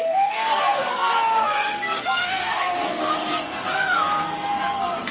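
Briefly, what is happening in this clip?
Crowd chatter.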